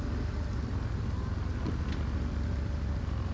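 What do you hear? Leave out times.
ATV engine running steadily under way on a trail, a loud, even low drone throughout.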